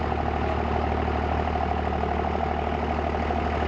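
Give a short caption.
Pickup truck engine idling steadily with a low, even hum.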